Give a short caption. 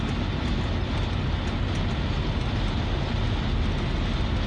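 Steady road noise of a car driving on the highway, heard inside the cabin: an even low rumble that does not change.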